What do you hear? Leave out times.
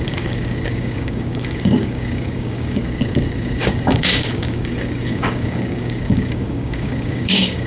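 Scattered sharp clicks and light taps of hands handling the small plastic parts and zip ties of a multirotor's camera mount.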